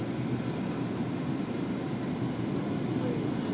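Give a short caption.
Steady, even cabin roar inside an airliner descending to land.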